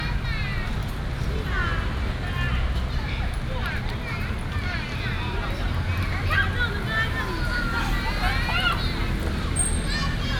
in the Park, Traffic sound, sound of birds, Children's play area
Datong District, Taipei City, Taiwan, 9 April 2017